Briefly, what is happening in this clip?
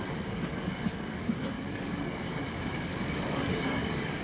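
Intermodal freight train's container flat wagons rolling past at close range, a steady heavy rumble of wheels on rail with scattered sharp clicks as the wheelsets cross the rail joints.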